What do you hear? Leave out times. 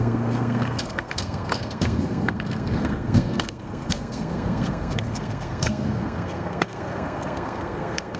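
Stunt scooter wheels rolling over concrete skatepark ramps, with many sharp clacks and knocks of the wheels and deck landing and striking the surface.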